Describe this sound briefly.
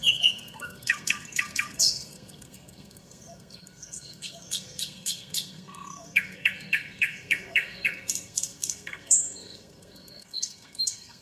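Songbirds singing, with quick runs of repeated high chirps and trills.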